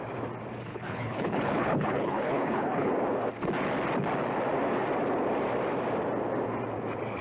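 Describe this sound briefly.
An army truck engine running.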